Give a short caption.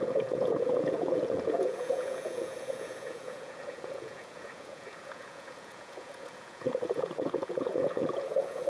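Scuba diver's regulator exhaust: bubbling, crackling bursts as the diver exhales, heard underwater through the camera housing. Three long exhalations.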